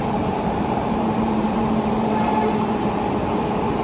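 A WAP-7 electric locomotive standing at the platform, its cooling blowers and auxiliary machinery running with a steady hum and one held tone.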